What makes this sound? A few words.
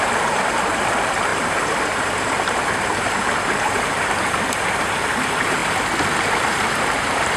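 creek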